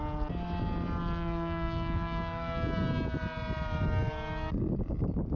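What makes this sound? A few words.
model airplane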